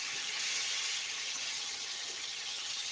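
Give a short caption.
Chicken pieces sizzling in oil in a kadai, a steady hiss that slowly fades.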